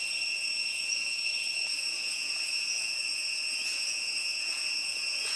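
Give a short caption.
A steady, high-pitched insect trill over a trickling stream, with scattered clicks and a few sharper knocks from a knife working raw chicken legs.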